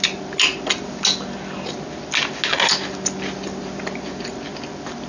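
Chewing a mouthful of Little Debbie Oatmeal Creme Pie cereal, with a string of short, sharp crunches in the first three and a half seconds.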